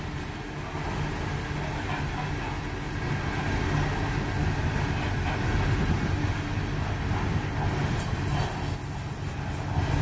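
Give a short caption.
Steel coal cars of a freight train rolling past.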